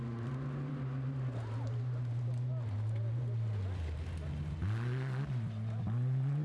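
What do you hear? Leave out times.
Rally car engine running hard as the car approaches on a forest stage.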